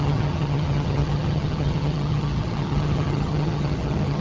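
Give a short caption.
Helicopter in flight: a loud, steady drone of engine and rotors with a constant low hum, unchanging throughout.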